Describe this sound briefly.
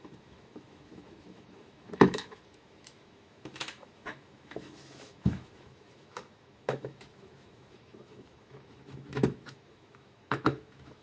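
A subwoofer cabinet being taken apart by hand.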